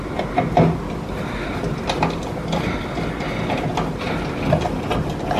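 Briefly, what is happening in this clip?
Screwdriver working the mounting screws of a desktop PC's motherboard, with scattered small metallic clicks and ticks.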